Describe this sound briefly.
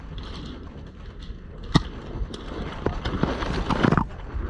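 Airsoft guns firing.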